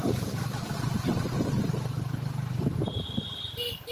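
Motorcycle engine running steadily at road speed, with wind buffeting the microphone. Near the end, a few short high beeps sound in quick succession.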